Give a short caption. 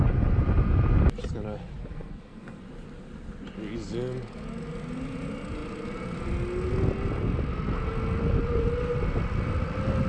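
Wind buffeting the microphone of a moving e-bike, over the steady whine of its Bafang BBS02 mid-drive motor.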